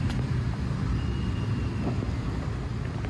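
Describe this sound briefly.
Steady low rumble of city background noise, like distant traffic.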